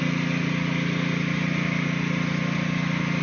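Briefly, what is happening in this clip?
Small engine of a motorized spray pump running steadily at one constant speed.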